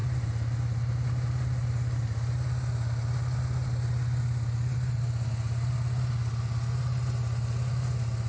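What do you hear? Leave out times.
Pontiac Grand Am's 3400 V6 idling steadily with a low, even hum. The engine is warm, but the electric radiator cooling fans have not kicked on: the fan circuit is faulty.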